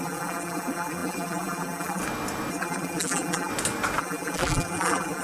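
A few sharp clicks and a knock as a test probe lead is unclipped from a signal generator and handled, bunched between about three and four and a half seconds in, over a steady background hum.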